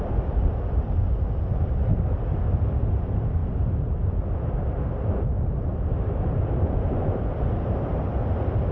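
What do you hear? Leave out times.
Steady wind rushing and buffeting the microphone, a continuous deep rumbling noise without any distinct events.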